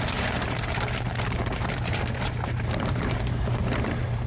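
Rain pattering on clear plastic sheeting close to the microphone: a dense hiss of many small drop ticks.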